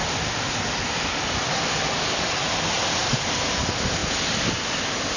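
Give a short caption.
Strong wind blowing across the microphone: a loud, steady rushing noise.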